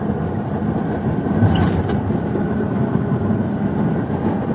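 Turbocharged diesel engine of a 45-tonne BelAZ mining dump truck running steadily as the truck drives along, heard inside the cab. There is a single sharp click about two seconds in.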